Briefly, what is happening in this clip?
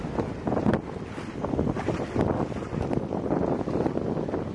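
Wind buffeting the microphone on open sea, with water washing and splashing around small boats.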